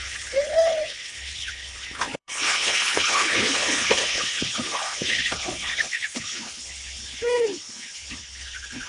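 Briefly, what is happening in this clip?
Masala frying in hot oil in an iron kadhai.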